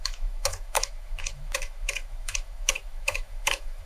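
Typing on an FL Esports CMK75 mechanical keyboard fitted with fully lubed silent Lime switches. The keys are pressed one at a time at an even pace of about three a second, each giving a short, damped click.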